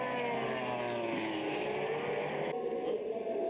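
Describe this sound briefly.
Superbike racing motorcycle engines revving up and down through the gears as the bikes pass, across several cut-together shots.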